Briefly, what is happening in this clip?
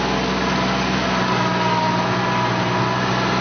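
Kubota B2140 compact tractor's diesel engine running steadily while it drives a rotary tiller through a flooded rice paddy.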